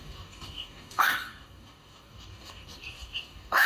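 Pomeranian giving two sharp barks, about two and a half seconds apart, barking for a plush toy held in front of it.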